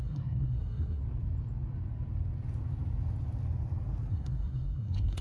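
A car driving slowly, heard from inside the cabin: a steady low rumble of engine and tyre noise, with a few short ticks near the end.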